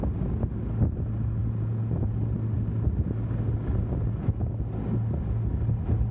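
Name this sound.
aircraft engine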